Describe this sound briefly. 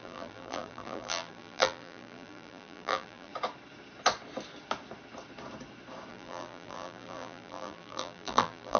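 Scattered small clicks and taps of screws being worked out of the plastic back housing of a Cisco 8865 IP phone and the housing being handled.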